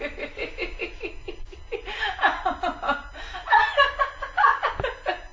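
A woman laughing in a fast run of short, repeated pulses, several a second, growing louder about one and a half seconds in.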